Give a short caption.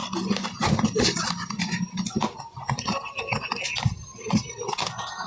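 A cut plastic oil container being handled and bent by hand, its stiff plastic giving irregular crackles, clicks and taps.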